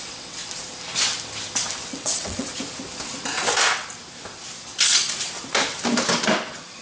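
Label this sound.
barber tools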